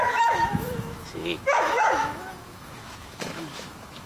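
A dog giving two short bursts of high-pitched vocalising, each falling in pitch, about a second and a half apart.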